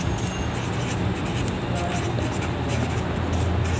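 A felt-tip marker writing on paper, faint, over a low steady hum.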